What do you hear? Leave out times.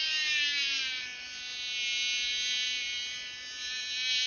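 Cox TD .049 two-stroke glow engine running on an R/C plane in flight, a high-pitched buzzing whine from the tiny engine and its 6x3 propeller.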